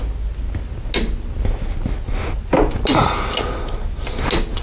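About five sharp metallic clicks, spaced irregularly, from turning the 3.6 V6's crankshaft over by hand to bring the intake valves shut.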